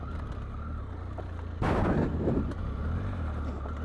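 Triumph Tiger 800's three-cylinder engine running steadily as the motorcycle rides a gravel trail, with one sudden loud knock about two seconds in.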